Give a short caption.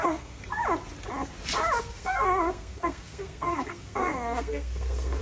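Two-week-old golden retriever puppies whimpering and squeaking faintly.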